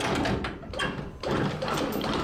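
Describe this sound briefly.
Electric anchor windlass hauling in chain.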